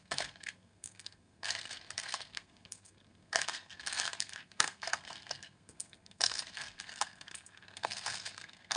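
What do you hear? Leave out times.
Small plastic pony beads clattering and rattling as they are handled and sorted in a plastic tray, in bursts of many small clicks with short pauses between.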